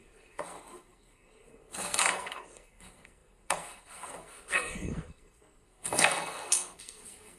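Carrom striker flicked across the wooden carrom board, clacking into the wooden coins and sliding over the powdered surface: a series of sharp wooden clacks and short slides, the loudest about two seconds in and about six seconds in.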